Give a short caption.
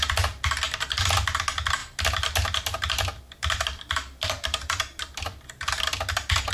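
Fast, continuous typing on a Cooler Master CK552 full-size mechanical keyboard with Gateron Red linear switches: a dense run of key clacks broken by a few brief pauses.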